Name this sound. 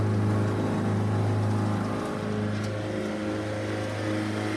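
wood chipper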